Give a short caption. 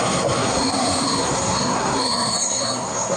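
Two-car KiHa 147 diesel railcar train pulling into a station.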